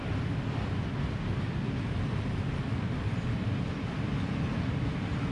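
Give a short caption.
A long freight train of open coal wagons rolling past on the rails: a steady low rumble of wheels on track, with a few faint clicks.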